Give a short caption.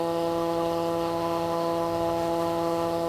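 Electric 2 HP chilli masala grinder (pulverizer) running steadily under load, grinding dried red chillies, with an even whine of several held tones.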